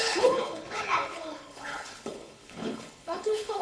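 Young children's voices laughing and calling out in short high-pitched bursts, about once a second.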